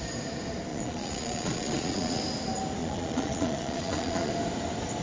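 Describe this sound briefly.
683 series Thunderbird limited express electric train pulling out, its wheels rumbling and squealing over the points.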